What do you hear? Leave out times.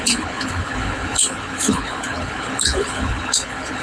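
Close-up eating sounds: wet, squishy clicks and smacks of chewing and of a hand mixing rice with kinunot, flaked stingray in coconut milk, on a plate.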